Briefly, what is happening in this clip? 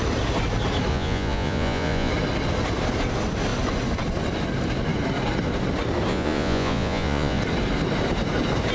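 SEPTA Silverliner electric commuter train passing close by: a steady rumble of steel wheels on the rails, with scattered clicks as the wheels cross rail joints.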